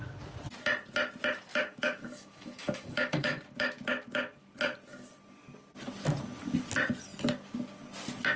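Chef's knife chopping carrots on an end-grain wooden cutting board: a quick run of sharp knocks of the blade striking the wood, about three a second. After a short pause, a few more knocks near the end as a peeled potato is cut into wedges.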